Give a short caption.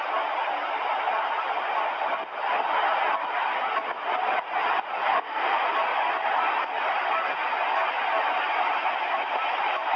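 Rough sea surf breaking and washing up a sandy beach: a loud, steady rushing noise.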